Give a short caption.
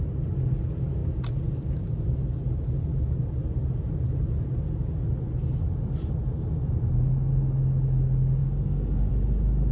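A car driving on a snow-covered road, heard from inside the cabin: a steady low rumble of engine and tyres, its hum shifting in pitch a few times, with a few faint clicks.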